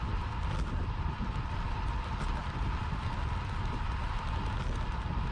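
Steady wind rush on a bike-mounted camera's microphone while a road bicycle rides at speed, with a constant thin whine running through it.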